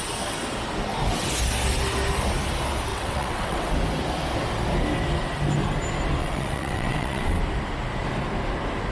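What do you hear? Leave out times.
Steady rumble of city street traffic.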